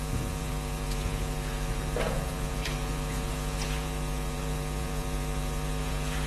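Steady electrical mains hum, with a few faint scuffs and knocks in the first half, the sharpest a single click about two and a half seconds in.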